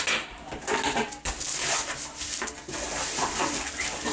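Cardboard box flaps and the packing inside being handled: irregular rustling and scraping, with a sharp knock at the start and a few lighter knocks.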